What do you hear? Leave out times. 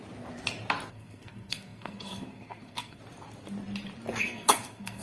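A person chewing and biting food close to the microphone: irregular wet clicks and crunches.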